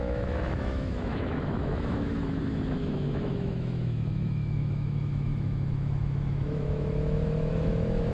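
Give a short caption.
Motorcycle engine under way, its revs rising and falling as it rides.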